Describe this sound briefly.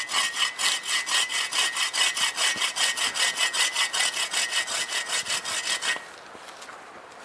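Sven Saw folding bow saw cutting through a branch in fast, even back-and-forth strokes.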